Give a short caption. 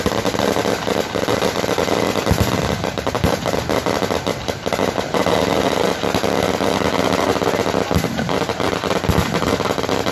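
A long string of firecrackers hanging beneath a hot-air balloon bursting in a rapid, continuous crackle.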